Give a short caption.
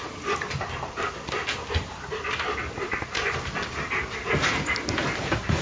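A dog panting softly, with scattered light clicks through it.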